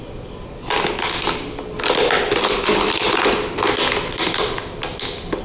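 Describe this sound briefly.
Crinkling of a shiny plastic snack packet handled by hand: irregular bursts of crackling.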